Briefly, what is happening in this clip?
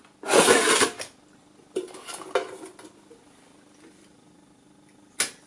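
Aircraft instrument chassis being slid out of its sheet-metal case on a workbench. A sharp metal knock comes first.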